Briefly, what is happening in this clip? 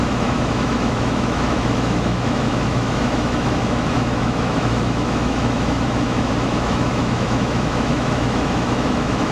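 The four-cylinder Lycoming engine of a Piper PA-28-140 Cherokee, running steadily at idle and heard from inside the cabin.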